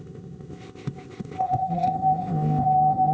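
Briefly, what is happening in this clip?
Car cabin sounds.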